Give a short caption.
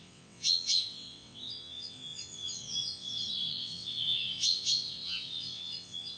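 Farmyard ambience: small birds chirping and twittering continuously.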